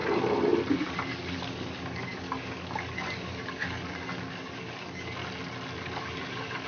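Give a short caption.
Water running from a kitchen tap.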